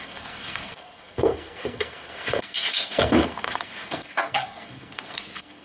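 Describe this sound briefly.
Scattered clinks and knocks of metal objects being handled.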